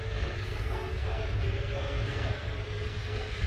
Silverstone Circuit, Towcester, UK - british motorcycle grand prix 2013 ...
motogp fp3 2013 ...
30 August 2013, ~10:00